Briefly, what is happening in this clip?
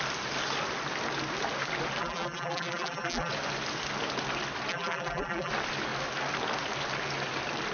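Chicken pieces deep-frying in a commercial fryer: the hot oil sizzles and crackles steadily as pieces are stirred and scooped out with a mesh skimmer. A steady low hum runs underneath.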